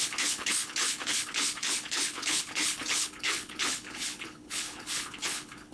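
Plastic trigger spray bottle misting houseplants: a quick run of short spray hisses, about three a second, then a brief pause and three more.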